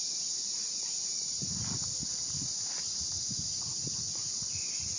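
Steady high-pitched insect drone, with soft irregular rustling and knocking in the middle as a young macaque picks at a coconut husk with her hands. A few short chirps come in near the end.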